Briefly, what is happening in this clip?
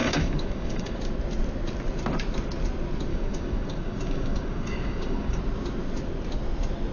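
Bundled wiring and plastic connectors being handled behind a motorhome dashboard: rustling with a few sharp clicks and knocks.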